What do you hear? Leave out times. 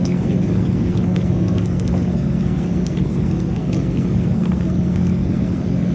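A cat eating wet food from a steel bowl: faint, scattered small clicks of chewing and licking. Under them runs a steady low hum, the loudest thing heard, with a constant high-pitched whine above.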